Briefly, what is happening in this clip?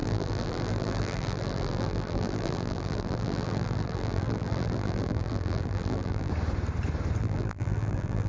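Riding noise from a moving motorcycle: a steady rush of wind on the microphone over the running engine, with a deep rumble throughout.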